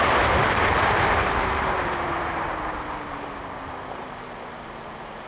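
A 20-foot container of 60-gram fireworks rockets (hazard class 1.1G, about 3.8 tonnes net explosive content) going up in a mass explosion. The blast's roar is loudest at the start and dies away slowly over several seconds, with a faint whistle falling slowly in pitch beneath it.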